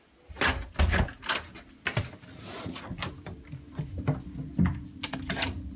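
A hotel room door and its fittings being handled: a string of sharp clicks and knocks starting about half a second in, with a steady low hum underneath.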